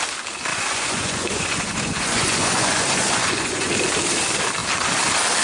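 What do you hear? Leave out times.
Skis hissing and scraping over packed snow on a downhill run, mixed with wind buffeting a handheld camcorder's microphone.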